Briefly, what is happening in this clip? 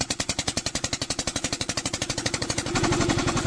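Old single-cylinder stationary diesel engine, a Petter, running with a steady, rapid chugging of evenly spaced firing beats.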